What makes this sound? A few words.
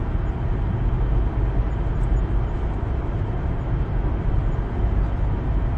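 car interior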